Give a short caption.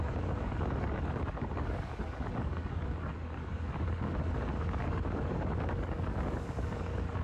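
Bajaj RE three-wheeler's engine running as it drives at speed, heard from inside the open cab with wind and road noise.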